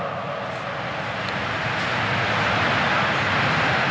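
A loud, steady rushing noise over a low hum, growing a little louder through the pause.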